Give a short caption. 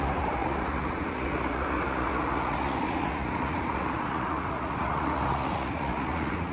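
Jet engines of an American Airlines twin-engine widebody airliner running at takeoff power during its runway roll, a loud steady rushing noise.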